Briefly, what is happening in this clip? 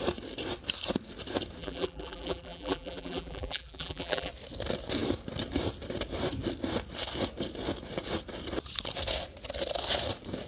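Close-miked biting and chewing of purple crushed ice: a dense, continuous run of crisp crunches and crackles.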